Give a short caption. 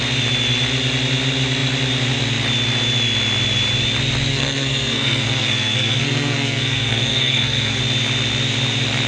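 Syma X1 quadcopter's small electric motors and propellers whining steadily, heard close up from the 808 keychain camera fixed on top.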